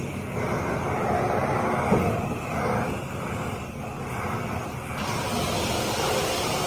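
Steady mechanical roar of running machinery, with a few faint knocks; the noise turns hissier about five seconds in.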